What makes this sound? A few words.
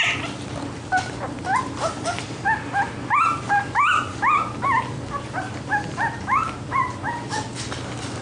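puppy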